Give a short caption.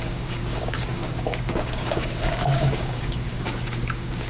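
A toddler chewing and eating, with scattered small clicks and taps, two of them louder, over a steady low hum.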